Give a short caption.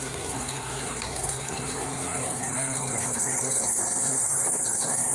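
Flour-coated pork ribs deep-frying in a pan of hot oil: a steady sizzle and bubbling, over a steady low hum.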